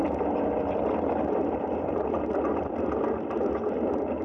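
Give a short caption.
Side-by-side UTV engine running under load, heard from the driver's seat.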